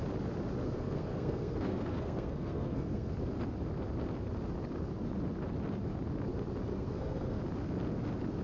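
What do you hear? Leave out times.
Heavy wind buffeting the microphone.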